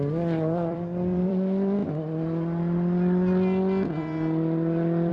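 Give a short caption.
Citroën C3 R5 rally car's turbocharged four-cylinder engine accelerating hard.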